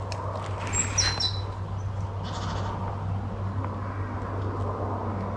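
A small bird calling: a few short, high whistled notes stepping down in pitch about a second in, followed by a fainter rasp.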